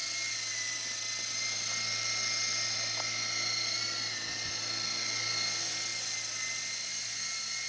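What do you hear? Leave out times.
Silverlit Sky Eye toy RC helicopter flying, its small electric motors giving a steady high-pitched whine over a low hum, with small wobbles in pitch as it hovers and manoeuvres.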